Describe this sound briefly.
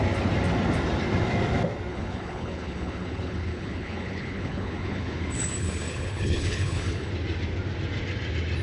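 Amtrak Northeast Regional passenger coaches rolling past at close range: steady wheel-on-rail rumble with a faint high wheel squeal at times.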